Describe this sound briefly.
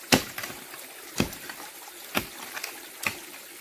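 Stream water running steadily.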